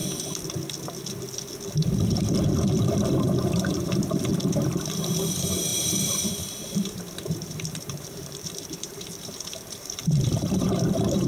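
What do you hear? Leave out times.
Scuba diver breathing through a regulator underwater.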